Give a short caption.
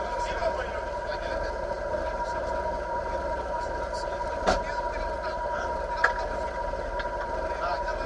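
Mitsubishi Lancer Evolution VII Group A rally car's turbocharged four-cylinder idling steadily at a standstill, heard from inside the cabin.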